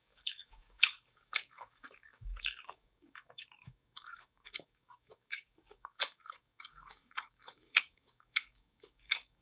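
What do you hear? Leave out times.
Close-miked chewing of dumplings: a steady run of short wet mouth clicks and smacks.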